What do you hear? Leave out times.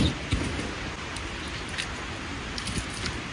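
A metal poker stirring the ash of a dead campfire.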